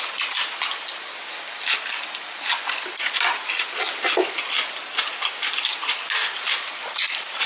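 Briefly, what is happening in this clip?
Close-miked eating of a hot dumpling casserole: wet mouth smacks and chewing, slurps of noodles and puffs of breath blown to cool the hot food.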